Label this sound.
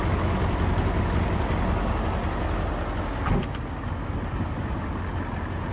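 truck engine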